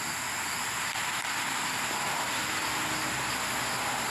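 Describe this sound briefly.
Steady, high-pitched chirring of crickets over a low hum.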